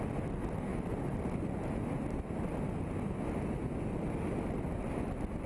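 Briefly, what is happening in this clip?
Steady rumbling wind noise on the microphone of a moving motorcycle, mixed with the bike's running noise.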